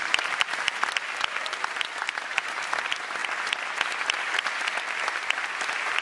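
A theatre audience applauding: many hands clapping together at a steady level.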